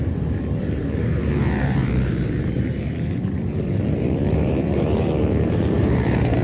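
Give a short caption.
Dirt bike engines revving hard as the bikes ride by one after another. The engine note keeps rising and falling as each rider accelerates past, over a continuous drone of engines.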